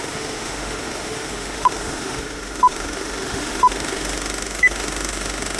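Film-projector rattle with film-leader countdown beeps: three short beeps a second apart at one pitch, then a fourth, higher beep.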